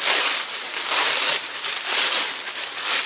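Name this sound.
paper wrapping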